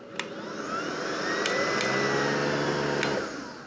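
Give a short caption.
Miele Triflex HX2 cordless stick vacuum's motor switched on with clicks of its slide switch, spinning up with a rising whine and running.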